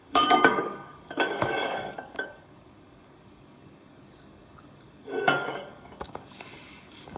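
Glass bottles clinking together on a countertop: a sharp clink with a short ring about half a second in, a run of clinks just after, and another clink a little past the middle, followed by a few light ticks.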